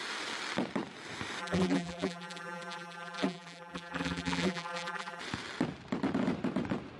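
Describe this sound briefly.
Fireworks display: aerial shells bursting in a rapid, irregular run of sharp bangs, many close together. Some stretches are filled with a continuous hiss between the bangs.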